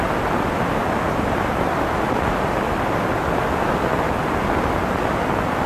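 Steady low background noise, even throughout, with no distinct sounds in it.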